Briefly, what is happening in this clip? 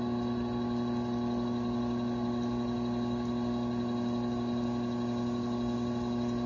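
Electric potter's wheel motor running at a steady speed: a constant hum of several fixed tones.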